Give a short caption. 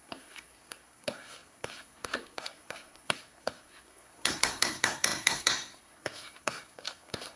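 A metal spoon scraping and clinking against an aluminium pot as mashed potato is spooned into the broth.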